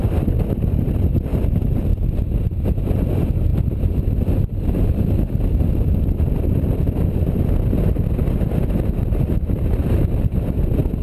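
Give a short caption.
Touring motorcycle riding at speed: a steady rush of wind on the microphone over the low drone of the engine.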